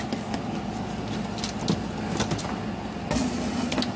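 Small plastic toy shopping baskets being picked up and handled: scattered light clicks and taps, with one sharper click about two seconds in.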